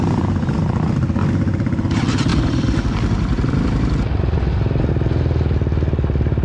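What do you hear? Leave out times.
ATV engine running steadily, its firing pulses heard as an even rapid throb.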